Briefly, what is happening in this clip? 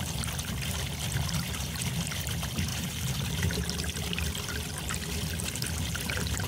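Steady trickle of running water with a low hum underneath.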